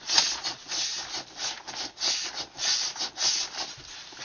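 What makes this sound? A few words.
hand saw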